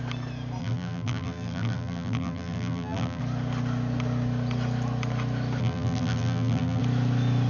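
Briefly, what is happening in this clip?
Footsteps.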